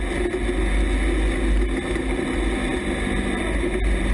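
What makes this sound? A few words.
race car engine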